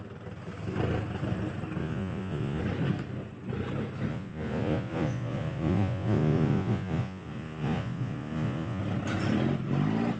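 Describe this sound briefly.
Mitsubishi Canter dump truck's diesel engine revving hard as the truck works through deep mud.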